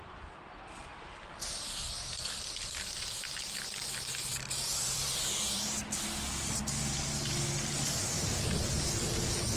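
Aerosol spray can with a Montana Level 6 fat cap spraying paint in long steady hisses, starting about one and a half seconds in and broken by a few brief stops. A low hum sits underneath from about halfway through.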